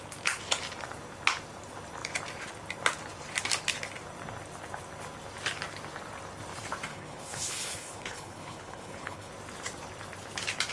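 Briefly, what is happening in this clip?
Broth of chicken, carrot and burdock simmering in a frying pan: a steady faint bubbling crackle.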